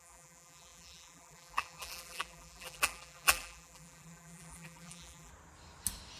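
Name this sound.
model parts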